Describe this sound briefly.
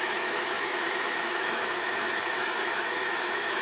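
Handheld gas torch with a brass burner on a yellow gas cylinder, burning with a steady hiss. Its flame is heating a soldered copper pipe joint on a refrigerator compressor to unsolder it.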